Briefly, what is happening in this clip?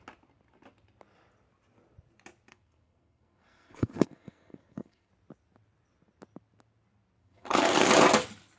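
Small clicks and knocks of toy monster trucks being handled and set in place.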